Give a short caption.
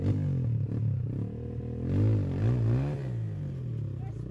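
Enduro dirt bike engine revving hard under load on a steep rocky climb, the revs rising and falling again and again as the throttle is worked.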